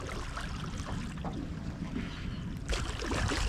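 A hooked fish splashing at the surface beside a small boat, loudest from about three seconds in, over steady water lapping and a low rumble.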